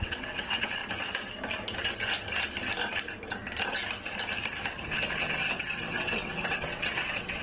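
Steel spoon stirring and scraping fast around a small stainless steel bowl, mixing oil with chilli powder and salt: a quick, continuous run of clinks and scrapes with the bowl ringing, stopping at the end.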